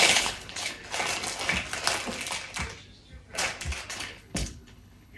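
Soft rustling and scraping of hands and a knife at a block of cheese for the first few seconds, then a few light knife knocks on a wooden chopping board as the cheese is cut.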